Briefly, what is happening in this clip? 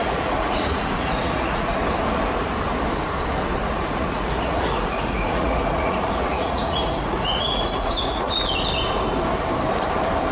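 Woodland ambience.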